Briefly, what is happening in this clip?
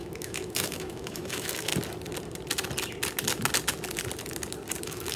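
Small packet being worked open by hand, crinkling and rustling in quick, irregular crackles.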